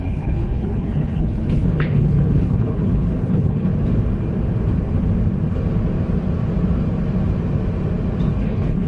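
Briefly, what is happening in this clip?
Tram running along its line, heard from on board: a steady low rumble of wheels on rail with a constant hum.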